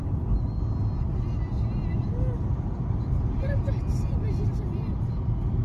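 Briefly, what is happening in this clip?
Steady low road and engine rumble inside a moving car's cabin at cruising speed.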